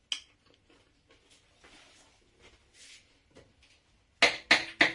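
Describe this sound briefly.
Irregular knocks and clicks of a knife on a wooden chopping board while pineapple is cut up, with chunks dropped into a blender jug.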